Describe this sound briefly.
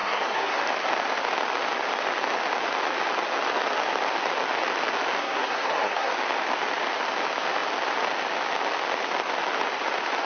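Heavy rain falling steadily on grass, leaves and concrete: an even, unbroken hiss of drops.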